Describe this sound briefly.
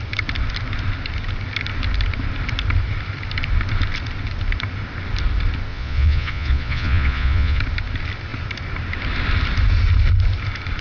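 Wind rumbling on the body-mounted camera's microphone over the hiss of deep powder snow spraying as the rider descends.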